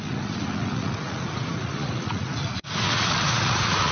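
Street noise with a steady low rumble of road traffic. It cuts out for a moment about three seconds in and comes back louder.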